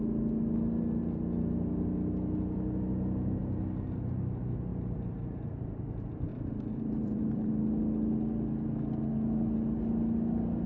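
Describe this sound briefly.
Audi S6 Avant's V8 engine heard from inside the cabin while driving.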